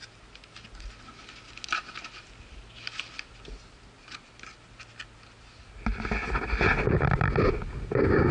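Handling noises: faint clicks and scrapes as a hand-held multimeter is turned over, then, about six seconds in, loud rustling and rubbing that lasts to the end.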